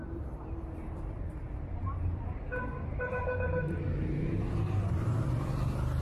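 Downtown street traffic with a steady low rumble of passing vehicles. About three seconds in, a car horn sounds twice: a short toot, then a longer one.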